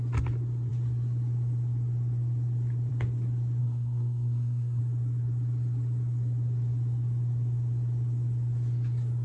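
Indoor air handler of a heat pump system running, with a loud, steady low hum.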